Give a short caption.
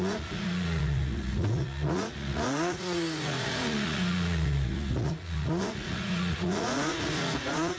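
E46 BMW M3's S54 inline-six with a CSL airbox and a Supersprint header-to-muffler exhaust, revved repeatedly with the car standing still. It idles.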